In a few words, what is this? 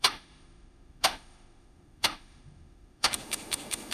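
clock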